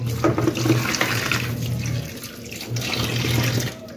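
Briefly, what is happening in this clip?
A knife scraping the scales off a mojarra on a plastic cutting board in a concrete sink: a long run of quick, rasping strokes.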